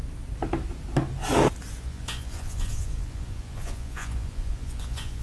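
Hands handling a smartwatch and its packaging. There is a short rubbing scrape about a second in, then a few light taps and clicks over a low steady hum.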